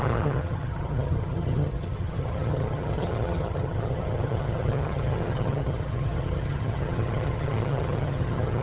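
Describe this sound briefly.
Wind buffeting the microphone: a steady, loud rumble with no break, over faint steady hums.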